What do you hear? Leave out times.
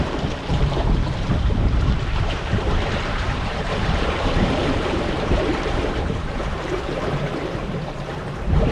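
Sea water rushing and splashing past the hull of a sailboat under way.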